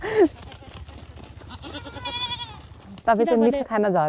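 A goat bleating once, a short high wavering cry a little past the middle, over a low steady hum.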